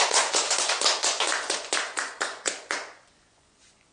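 Two people clapping their hands in a short round of welcome applause: quick, dense claps that thin out to a few separate ones and stop about three seconds in.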